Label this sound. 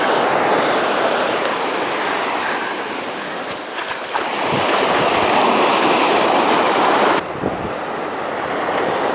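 surf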